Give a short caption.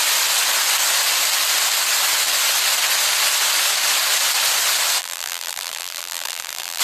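Heavy rain falling onto a wet rock face: a steady, even hiss of falling water with no breaks.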